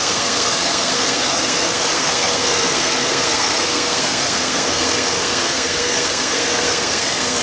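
Potato fries deep-frying in hot oil in a kadai, a steady, even sizzle of bubbling oil as the fries turn light golden.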